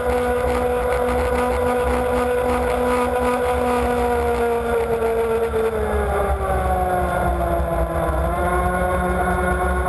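Racing powerboat's engine running hard at a high, steady pitch, easing off and dropping in pitch about two-thirds of the way through, over the rush of water along the hull, heard from on board.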